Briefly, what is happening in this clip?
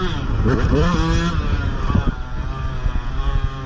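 Dirt bike engine ridden hard in a motocross race. Its pitch climbs and drops again and again as the throttle is opened and shut through the gears, with a few brief dips where the rider rolls off.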